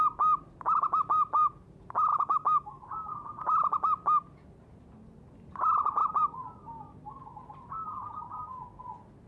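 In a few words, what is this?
zebra dove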